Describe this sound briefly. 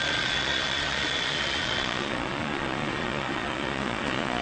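Steady machinery roar aboard a warship.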